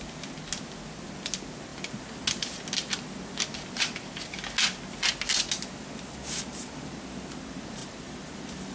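Metal dessert fork clicking and scraping against parchment paper as it presses into soft cocoa-dusted chocolate: a scatter of short, sharp ticks, the loudest about halfway through.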